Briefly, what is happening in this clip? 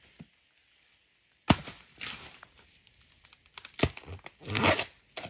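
Irregular tearing and crackling sounds, with several sharp knocks between short quiet gaps.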